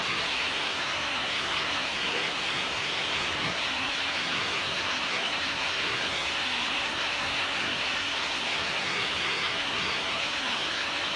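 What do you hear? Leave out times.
Steady hiss of background noise, with no other sounds.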